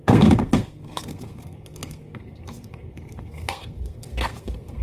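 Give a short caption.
Handling noise of a NEMA 14-50 receptacle and its stiff wires being pushed and worked into a plastic electrical box: scattered clicks, knocks and rustles.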